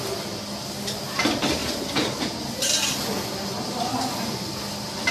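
Small stamped sheet-metal door clamps and a hand press clinking and clanking, with about four sharp metallic knocks over a steady low hum.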